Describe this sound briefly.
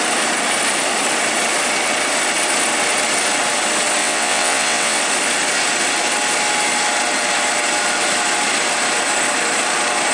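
Airbus Helicopters EC155 B1 running on the helipad with its rotor turning.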